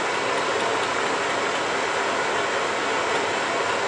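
Steady rushing hiss of a blowtorch flame heating the cylinder of a running Stirling engine.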